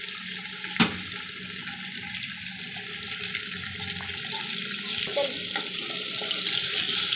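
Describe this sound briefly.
Mutton pieces sizzling and crackling in hot ghee in a clay handi.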